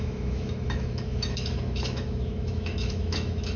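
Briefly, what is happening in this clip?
Irregular metallic clinks and clicks of a hand tool against a metal kitchen tap as the tap is turned and tightened into its wall fitting, over a steady low hum.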